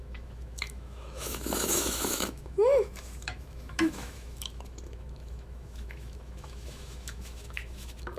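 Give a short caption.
Close-miked eating of stretchy rice cakes in spicy sauce.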